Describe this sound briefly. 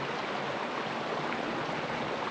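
Small river rapid: water rushing steadily over rocks.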